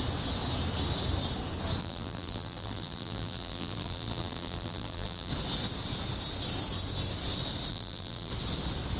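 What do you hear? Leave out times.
Chorus of cicadas: a loud, continuous, high-pitched shrill buzz that holds steady throughout, over a faint low rumble.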